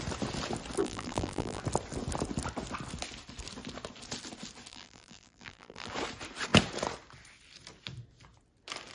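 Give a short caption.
Plastic film and paper rustling and crackling as a rolled diamond-painting canvas is unrolled and smoothed flat.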